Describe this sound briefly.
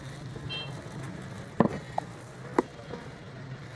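Clear plastic wrapping crinkling and a few sharp handling knocks as a sewing machine in its plastic cover is moved about on its wooden base.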